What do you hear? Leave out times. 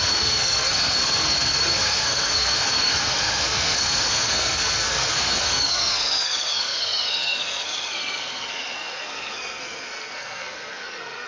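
Freshly overhauled Lycoming T55-L7C turboshaft engine running on a test stand: a steady rushing roar with a high whine.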